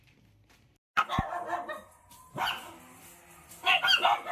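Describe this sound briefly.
Lhasa apso dogs barking in a kennel.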